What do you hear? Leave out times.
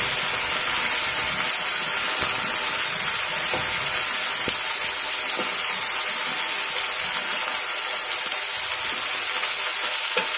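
Brinjal pieces frying in oil in a pan on low heat while being stirred with a wooden spatula: a steady sizzling hiss, with a few knocks of the spatula against the pan.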